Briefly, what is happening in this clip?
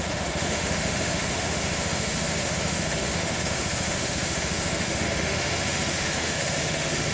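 Large band sawmill running steadily, its blade sawing lengthwise through a big log.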